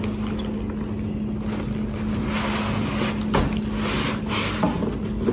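A cardboard box and its foam packing being handled: rustling and scraping as the foam blocks holding a tire inflator are pulled out, with a couple of sharp knocks.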